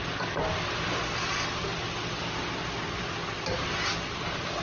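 Sausage, shrimp and shredded cabbage sizzling in a stainless steel skillet while being stirred with a spatula. The spatula knocks sharply against the pan at the start, twice about half a second in, and once after about three and a half seconds.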